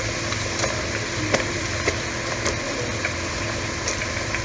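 Thin potato slices deep-frying in a pot of hot oil: a steady sizzle with scattered sharp pops and crackles.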